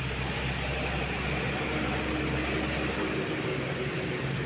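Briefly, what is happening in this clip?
Motor vehicle engine running steadily, a low rumble with a steady hum.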